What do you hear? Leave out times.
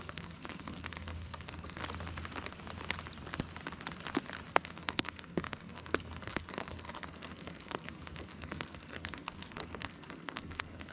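Light rain falling on the lake and on the fabric spray deck of an Alpacka Mule packraft: a steady hiss with many sharp, separate drop taps.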